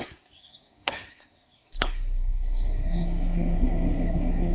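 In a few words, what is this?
wood chopping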